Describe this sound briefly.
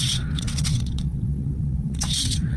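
Small matte fiber optic glass beads clicking and rattling against a white triangular bead tray as fingers push them around. The light ticks come in scattered runs.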